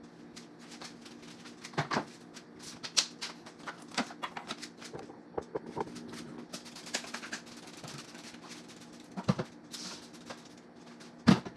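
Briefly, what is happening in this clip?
Dishes and utensils clattering and clinking while being washed at a kitchen sink, over a faint steady hum.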